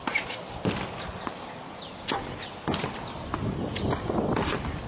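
Tennis ball being struck with a racket and bouncing on a hard court: a string of sharp pops, irregularly spaced from about half a second to a second and a half apart, the loudest near the middle and just before the end.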